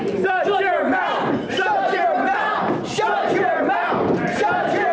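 Loud, continuous shouting: a man yelling into a handheld microphone, with the crowd shouting back.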